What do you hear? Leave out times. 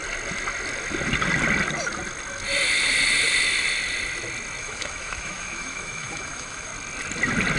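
Scuba regulator breathing heard underwater.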